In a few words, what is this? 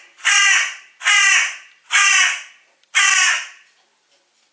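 crow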